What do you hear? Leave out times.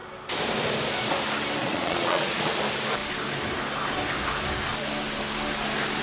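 Pressure washer spraying water onto a car's bodywork.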